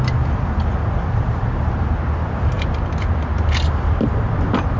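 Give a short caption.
Metal parts of key-in-knob door locks clicking and clinking as they are handled and taken apart by hand for rekeying.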